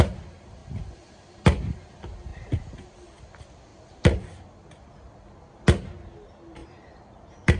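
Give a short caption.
Medicine ball slammed onto wooden decking again and again.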